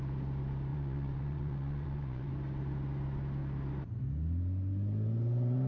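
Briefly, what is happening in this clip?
2018 Ram 1500's 3.6-liter Pentastar V6 through a Magnaflow Pro Series turn-down cat-back exhaust, heard from inside the cab with the windows down. It cruises steadily.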